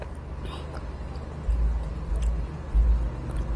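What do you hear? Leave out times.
Close-miked eating of rasabali, soft fried cheese patties in sweetened milk: wet chewing, lip smacks and a few sharp clicks, with a metal spoon scooping from the tray.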